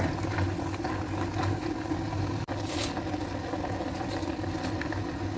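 Blended spice paste and lemongrass sautéing in a non-stick wok, a spatula scraping and stirring at first, over a steady low hum.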